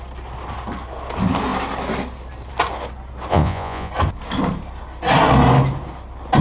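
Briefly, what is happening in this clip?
Irregular scraping and knocking of shovels and pry bars against ice and the wooden arch form as it is worked loose, with a few sharp knocks among longer scrapes.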